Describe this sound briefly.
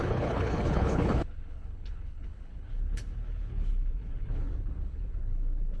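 Road and engine noise of a vehicle driving, heard from inside: a steady rumble with tyre hiss.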